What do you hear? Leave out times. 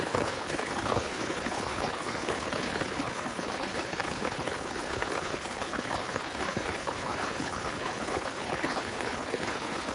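Heavy rain falling steadily on a pond's surface and drumming on the fabric umbrella overhead.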